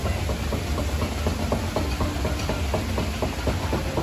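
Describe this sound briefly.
Lift conveyor of the Pirates of the Caribbean boat ride clattering as it carries the boat up the ramp: a fast, dense clacking over a steady low rumble.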